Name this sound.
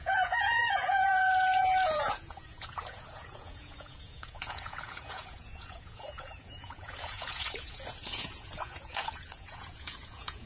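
rooster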